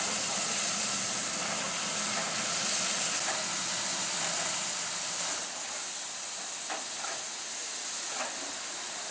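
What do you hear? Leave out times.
Two coupled steam locomotives hissing steam steadily as they move slowly past.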